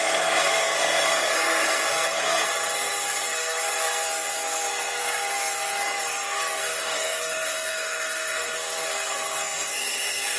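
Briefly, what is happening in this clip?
Bench drill press motor running with a steady whine while a hand rasp scrapes against a spinning cherry wood blank, turning it to shape. The whine's tones shift a few times as the cut goes on.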